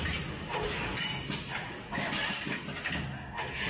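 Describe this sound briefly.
Automatic drill-bit straightening machine running: a rapid, irregular series of mechanical clicks and knocks, with short bursts of hissing air from its pneumatic cylinders.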